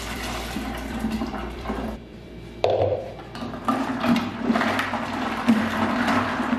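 Liquid poured in a stream from a blender jar into a large glass jar of lemon water and ice. About two and a half seconds in, the drink is stirred with a plastic paddle, water and ice sloshing in the jar in repeated strokes.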